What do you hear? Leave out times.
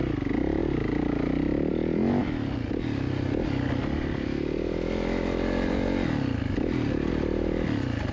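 Dirt bike engine being ridden along a rough bush trail.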